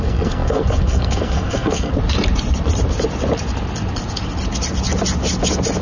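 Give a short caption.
Bristles of a small paintbrush scrubbing wet fossil-bearing rock in a tub of muddy water: a fast, steady scratching of bristles against stone.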